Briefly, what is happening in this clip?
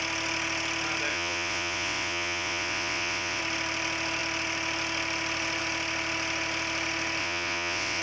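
Fiat 480 tractor's diesel engine running at a steady speed, driving a tubewell pump.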